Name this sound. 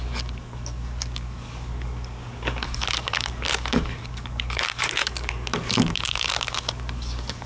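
foil bag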